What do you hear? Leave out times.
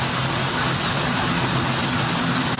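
General Electric CF34-8E5 turbofan engines of an Embraer ERJ-175 running as the jet taxis and lines up for takeoff: a steady jet hiss with a high whine and a low hum underneath.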